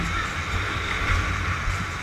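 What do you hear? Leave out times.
Motorcycle engine running steadily at low road speed, with wind and road noise on the microphone.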